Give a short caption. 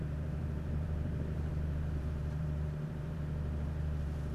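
Sightseeing boat's engine running steadily at cruising speed, a constant low drone heard from inside the cabin.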